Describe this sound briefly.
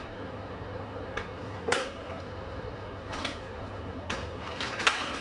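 Plastic food tray and packaging handled over a stainless steel mixing bowl.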